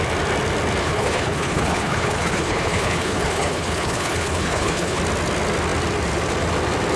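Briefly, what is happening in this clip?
Heavy farm machinery running steadily: a loud, constant engine drone with a broad mechanical noise over it.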